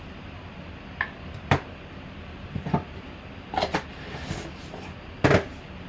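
A cardboard trading-card box being handled: a handful of short taps and papery scrapes as the box flaps are opened and a stack of cards is set down, the two sharpest about one and a half and five and a half seconds in.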